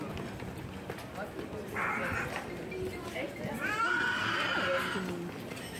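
Passers-by talking in a narrow stone lane, with a brief hiss about one and a half seconds in. About three and a half seconds in comes a loud, high-pitched, wavering cry from a person's voice, lasting over a second.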